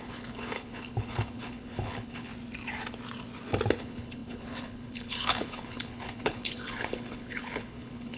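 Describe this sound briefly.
Close-up crunching and chewing of humidifier frost chunks: a dense run of sharp, crisp crunches as the frost is bitten and chewed.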